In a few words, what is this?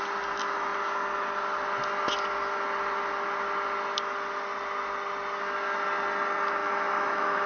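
air purifier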